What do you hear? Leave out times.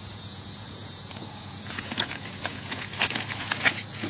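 Steady high-pitched insect chirring.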